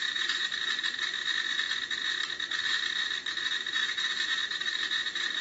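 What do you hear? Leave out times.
Geiger counter clicking in a rapid, dense, steady stream as it sits on a radium-dial watch, with the count climbing past 1,600 counts a minute. The dense clicking comes from radium paint on the dial's indices and marks a dial far above background radiation.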